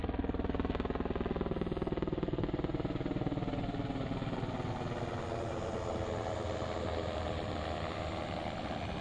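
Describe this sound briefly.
Sikorsky UH-60 Black Hawk helicopter flying overhead, its rotors and turbine engines loud and steady. The tone sweeps down and back up as it passes.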